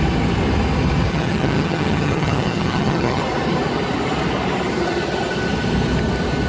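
Loud, steady aircraft noise on an airport apron: a low rumble with a hiss over it, and a faint high whine that joins about five seconds in.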